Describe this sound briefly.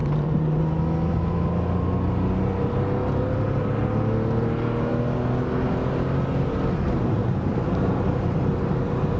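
Car engine heard from inside the cabin, steady and fairly loud. It rises in pitch as the car accelerates and drops back at each gear change, several times over.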